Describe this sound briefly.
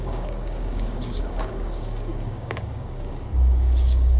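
Light clicks of small hand tools and parts on a workbench, with several faint, short high chirps.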